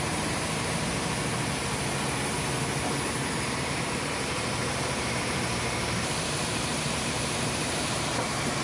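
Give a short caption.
Sawmill machinery running at a steady pitch: an even engine-like hum with a thin steady whine above it.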